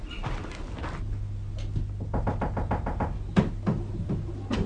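Knocking on a door: a quick run of light knocks, then a couple of louder single knocks near the end.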